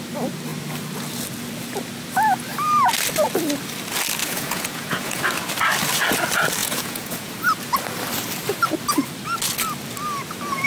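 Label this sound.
puppy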